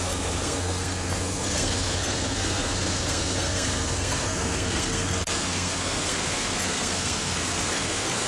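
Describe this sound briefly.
Amphibious all-terrain vehicle's engine running under load as it crosses a water channel, over a steady rushing noise.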